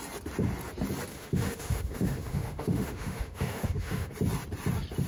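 Wide paintbrush scrubbing paint onto a rough-sawn wooden fence panel, a rasping stroke about twice a second.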